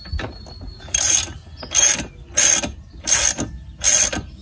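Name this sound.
ratchet wrench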